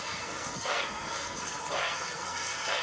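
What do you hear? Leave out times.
BR Standard Class 2 2-6-0 steam locomotive 78019 pulling a train.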